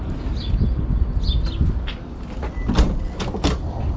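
Birds chirping, then a quick run of sharp clicks and knocks about three seconds in as an aluminium-framed glass entry door is unlatched and pulled open.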